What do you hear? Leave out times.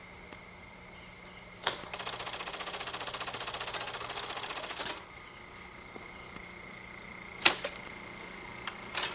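Typewriter keys struck slowly, one at a time.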